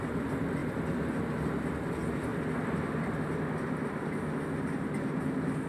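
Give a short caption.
Steady engine and road noise inside the cab of a moving Ford vehicle as it drives along at an even speed.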